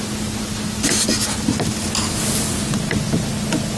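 Chinese ink brush stroked across rice paper in a series of short, quick strokes, a faint dry scratching as fur is laid in with the brush. A steady low hum runs underneath.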